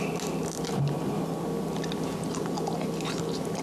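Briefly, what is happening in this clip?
King crab leg shell cracking and snapping in short, irregular clicks as it is pulled apart and peeled by hand.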